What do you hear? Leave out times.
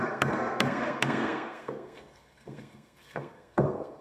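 Claw hammer driving a small nail into a plywood block to make the pivot pin of a bandsaw circle jig.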